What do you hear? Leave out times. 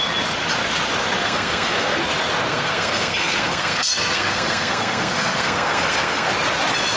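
Open gravel hopper cars of a long freight train rolling past with a steady rumble, wheels clacking now and then over rail joints.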